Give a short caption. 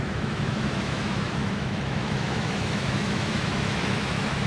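Steady wind noise buffeting the microphone, mixed with the wash of the sea, a low, even rumble with no clear events.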